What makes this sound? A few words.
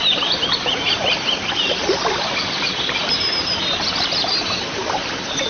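songbird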